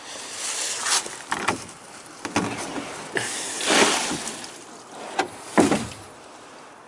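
Upturned hard plastic kiddie pool being lifted at its rim and handled: a series of irregular plastic scrapes and knocks, the sharpest about five and a half seconds in.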